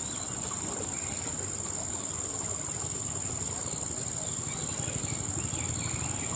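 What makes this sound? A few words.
insects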